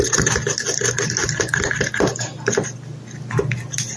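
Wooden chopstick stirring persimmon paste in a small plastic bottle: faint, irregular clicks and taps as the stick knocks against the bottle's sides and mouth.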